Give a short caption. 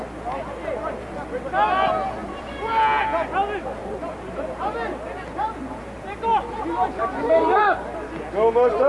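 Shouts and calls from voices around the soccer pitch, heard faintly and off-mic.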